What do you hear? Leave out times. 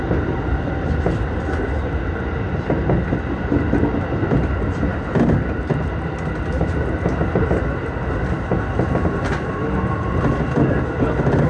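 JR Keihin-Tohoku Line E233 electric commuter train running between stations, heard inside the car: a steady rumble with the wheels knocking over rail joints.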